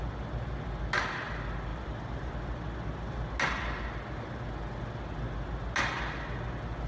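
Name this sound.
barbell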